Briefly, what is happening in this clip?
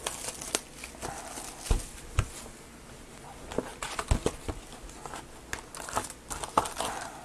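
Foil-wrapped Donruss Optic trading-card packs crinkling and cardboard tearing as a box of packs is opened by hand, with many small clicks and taps throughout.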